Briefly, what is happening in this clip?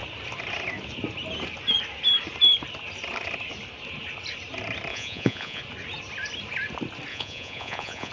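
Ducklings peeping constantly as they swim and dabble in a shallow plastic pool, with small splashes and water patter.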